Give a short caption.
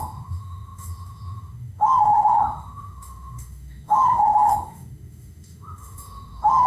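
Caged zebra doves (perkutut) cooing and answering each other.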